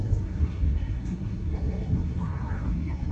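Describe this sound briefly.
Steady rumble of a Boeing 767 airliner cabin on approach, the engine and airflow noise heard from a window seat, with faint voices over it.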